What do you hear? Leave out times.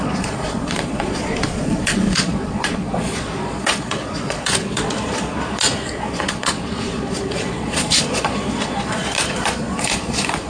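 Irregular sharp clicks and taps of screwdriver work on a Toshiba Satellite C640 laptop's plastic bottom case as the back-cover screws are driven in.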